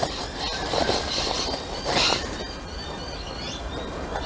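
Plastic bubble wrap crinkling and rustling as a new carburetor is unwrapped by hand, loudest about two seconds in. After that it goes quiet apart from faint high chirps.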